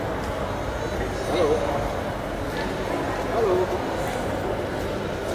mannheim main station, hall
recorded june 29th, 2008.
part 1 of recording.
project: "hasenbrot - a private sound diary"
Mannheim, Germany